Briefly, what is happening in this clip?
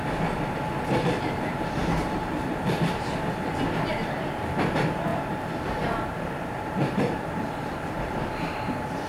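Cabin noise of an Ise Railway Ise-III diesel railcar running at speed: a steady engine-and-running rumble with a thin steady tone.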